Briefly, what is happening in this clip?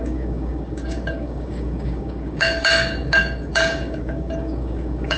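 A spatula scraping a soft rice mixture out of a large glass mixing bowl, with sharp ringing clinks of the spatula knocking against the glass.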